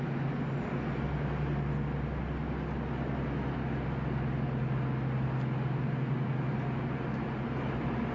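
Diesel engine of an MTA R156 work locomotive running steadily: a loud, even low hum under a constant wash of engine noise.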